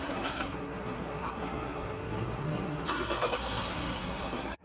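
City street traffic: cars running past on a busy road. About four and a half seconds in it cuts off suddenly, giving way to the general background noise of a large indoor hall.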